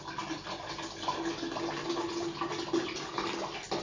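Milk pouring in a steady stream from a carton into a plastic measuring jug.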